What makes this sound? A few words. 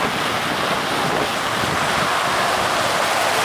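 wind noise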